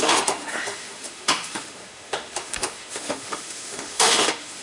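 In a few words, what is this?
hand tools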